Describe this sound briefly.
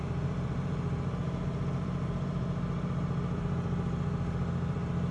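Engine running steadily, heard from inside a vehicle cab.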